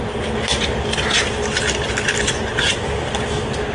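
A single-eyeshadow package being handled and opened: light rustling and scraping, with one sharp click under a second in.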